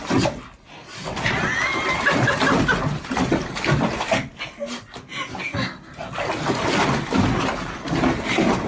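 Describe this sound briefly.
A puppy paddling in a bubble-filled bathtub: water splashing and sloshing irregularly.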